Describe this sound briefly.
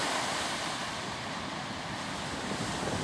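Wind-driven waves breaking on a sandy lakeshore.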